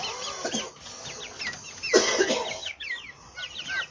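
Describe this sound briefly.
Young chickens clucking and calling close by.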